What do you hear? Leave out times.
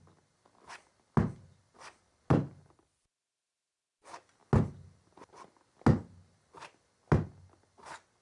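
Footsteps of a person walking with a prosthetic leg, in an uneven gait.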